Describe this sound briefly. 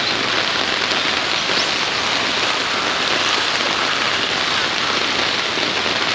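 Steady, fairly heavy rain, with many individual drops ticking on a clear plastic umbrella close overhead.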